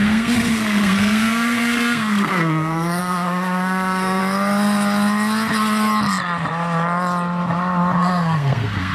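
Fiat Seicento rally car's engine at full throttle. Its pitch climbs and drops sharply with two gear changes, then falls away as it comes off the throttle near the end.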